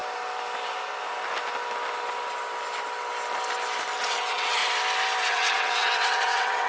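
Large container ship's engines running as it passes close by: a steady drone with a few held tones, joined by a rising hiss about halfway through that makes it louder.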